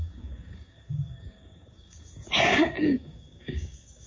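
A loud cough about two and a half seconds in, followed at once by a shorter second burst.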